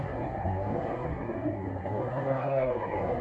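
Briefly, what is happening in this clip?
Lada Niva's engine revving up and down in repeated surges as the car churns slowly through deep mud, its wheels spinning for grip.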